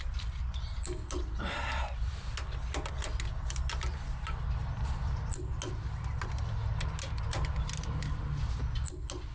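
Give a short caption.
Hand tools (wrench, ratchet and socket) clinking and clicking against engine hardware in scattered, irregular strokes, over a steady low hum.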